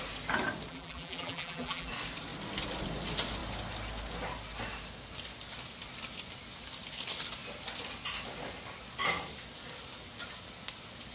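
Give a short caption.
Freshwater eel fillets sizzling on a wire grill over hot charcoal: a steady hiss with small crackles and pops as the fat cooks.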